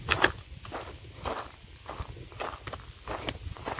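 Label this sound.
footsteps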